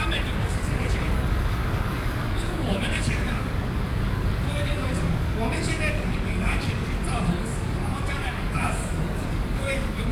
Chiang Kai-Shek Memorial Hall, Taipei City - anti–nuclear power
anti–nuclear power, Sony PCM D50 + Soundman OKM II